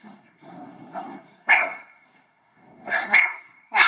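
Basenji puppy barking: three loud, sharp barks about one and a half seconds in, past three seconds, and near the end, with quieter, lower sounds between them.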